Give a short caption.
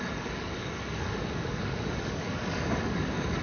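Small ocean waves breaking and washing up a sandy beach: a steady rushing surf with a low rumble underneath.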